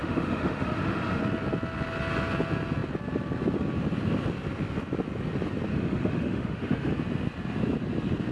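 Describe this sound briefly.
Sport bike engine pulling away from a stop and accelerating hard.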